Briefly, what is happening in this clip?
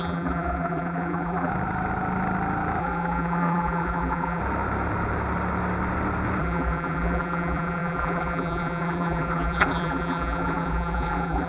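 Go-kart engine running under load through a lap, its pitch rising and falling as the throttle opens and lifts through the corners.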